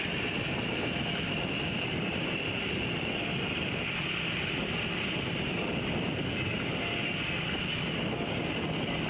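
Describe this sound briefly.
Wind rushing over the microphone of a moving vehicle, mixed with steady engine noise while riding along a road behind a stunt motorcycle.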